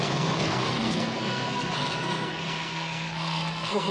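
A steady low mechanical drone with a hiss over it, loudest at the start and slowly fading.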